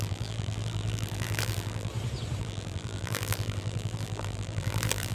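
A steady low motor-like hum, with a few short sharp clicks spaced about a second and a half to two seconds apart.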